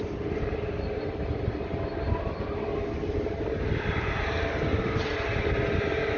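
Truck diesel engine idling steadily: a constant hum with a steady tone over a low rumble, and gusty rumble from wind on the microphone.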